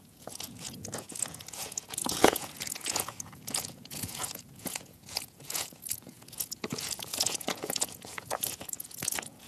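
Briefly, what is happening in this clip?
Chopsticks stirring and mixing raw beef tartare (yukhoe) with egg yolk, gochujang and sprouts in a black plastic takeout tray.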